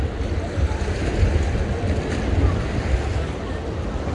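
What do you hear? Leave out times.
Wind buffeting the microphone in an uneven low rumble, over a steady wash of sea surf.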